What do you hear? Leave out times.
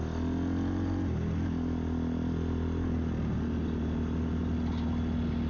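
Honda Dax's 150cc single-cylinder engine running under way at steady revs, the pitch dipping and climbing back up several times as the throttle and gears change.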